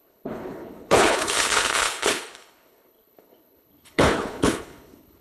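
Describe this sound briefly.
A multi-shot sky shot firework cake (Supreme Fireworks 'Rock Dance' 30-shot multi-colour) firing in sequence.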